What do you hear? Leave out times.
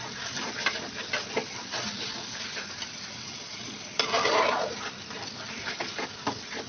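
Chicken masala frying and sizzling in a metal pot while a metal spatula stirs and scrapes through it, with scattered clicks of the spatula against the pot.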